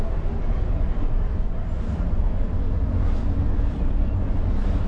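Bus engine running with road noise: a loud, steady low rumble.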